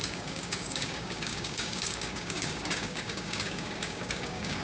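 Footsteps tapping on wet cobblestones in a pedestrian street: irregular sharp taps and clicks, several a second.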